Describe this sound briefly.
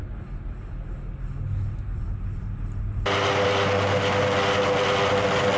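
Vertical milling machine cutting a steel spline part: a few clicks of metal being handled, a low motor hum.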